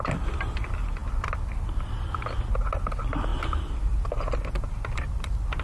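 Scattered light metallic clicks and taps of a socket and extension being handled and worked down into a spark plug well, over a faint low background hum.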